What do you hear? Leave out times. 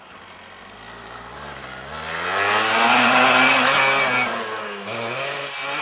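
Yamaha DT 125 trail bike's two-stroke single-cylinder engine as it rides past.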